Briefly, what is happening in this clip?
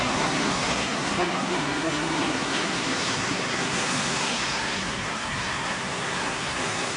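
Rubber-tyred Paris Métro train (MP 59 stock) running along the station platform, a steady loud rumble.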